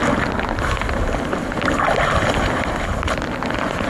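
Raindrops hitting gear in scattered light taps, with the soft rustle of clothing and brush as the hunters push through low spruce; one sharper tap about three seconds in.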